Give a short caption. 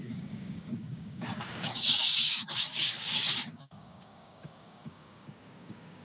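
Open-microphone room noise: a steady low hum, broken by a few short loud noises.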